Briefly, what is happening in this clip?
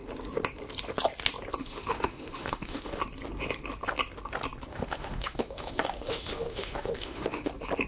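Close-miked crunching bites and chewing of crispy, sauce-glazed fried chicken, a rapid run of sharp crackles.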